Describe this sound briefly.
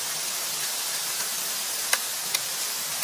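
Steady hiss of water, with about ten sharp clicks and knocks scattered over it.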